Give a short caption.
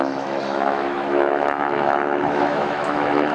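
North American SNJ/T-6 Texan's Pratt & Whitney R-1340 nine-cylinder radial engine and propeller in flight, a loud, steady drone.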